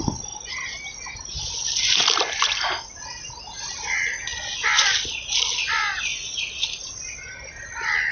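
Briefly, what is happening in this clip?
Birds calling over and over, short harsh calls in an outdoor background, with a few sharp clicks or knocks.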